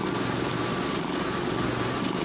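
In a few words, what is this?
cat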